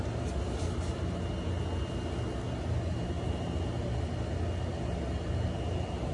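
Domestic tortoiseshell cat purring while being stroked on the cheek and head: a steady, low, even rumble.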